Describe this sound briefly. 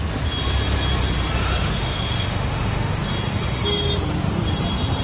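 Road traffic driving through a flooded street: a steady low engine rumble under a continuous rush of water and tyre noise, with a few faint horn toots.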